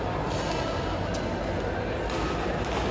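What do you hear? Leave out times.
Badminton rally.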